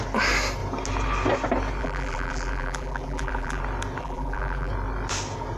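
Steady low hum inside the cabin of an idling 1997 Cadillac DeVille, its 4.6-litre Northstar V8 running with the climate control on, with a few faint clicks.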